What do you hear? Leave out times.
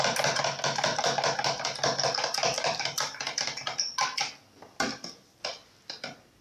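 A fork beating eggs and milk in a plastic container.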